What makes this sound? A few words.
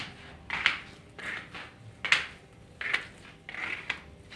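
footsteps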